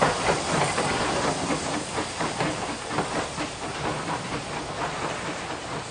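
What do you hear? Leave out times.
Two industrial saddle-tank steam locomotives, one a Peckett, working a short goods train past at close range. They give rapid exhaust beats and steam hiss, with wheels clicking over the rail joints.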